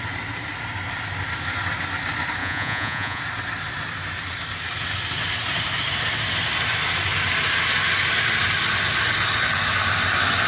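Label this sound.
model train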